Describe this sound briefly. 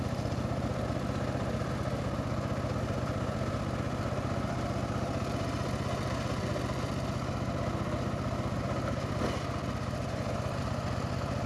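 Stationary engine of a homemade circular sawmill running steadily, spinning the saw blade.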